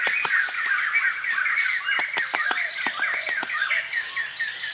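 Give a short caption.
Birds chirping in rapid repeated notes, in two long spells, over a steady high whine.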